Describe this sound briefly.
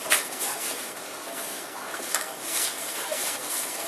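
A backpack's fabric rain cover rustling and crinkling in short irregular bursts as it is pulled over and fitted around the pack.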